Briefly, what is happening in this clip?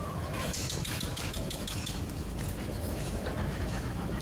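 Rottweiler puppies moving about close to the microphone, faint.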